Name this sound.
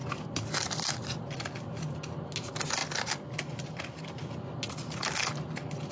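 paper money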